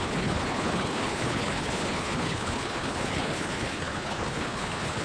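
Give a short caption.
Ocean surf washing onto a beach: a steady, continuous rushing hiss with no distinct wave crashes.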